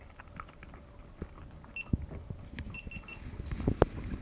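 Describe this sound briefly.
Pembroke Welsh corgi chewing and crunching treats off the floor close to the microphone, an irregular run of clicking and snapping bites.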